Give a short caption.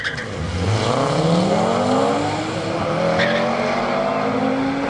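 A 2009 BMW 135i's twin-turbo straight-six and a 2004 Subaru Impreza STI's turbocharged flat-four launching side by side in a drag race. Both engines are held at steady revs.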